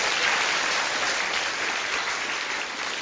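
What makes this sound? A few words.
audience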